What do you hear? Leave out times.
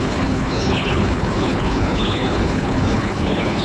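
Steady rush of a mountain stream cascading over rocks.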